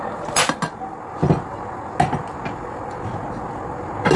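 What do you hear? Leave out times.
A wooden spoon knocking against a stainless steel cooking pot and a glass pot lid clinking as it is lifted: about six separate short knocks and clinks.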